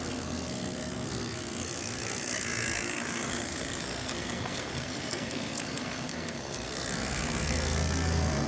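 G-scale model diesel train running on garden railway track: a steady whir from the locomotive's motor and the wheels on the rails, swelling twice as the cars pass close, with light clicking from the wheels on the track in the second half.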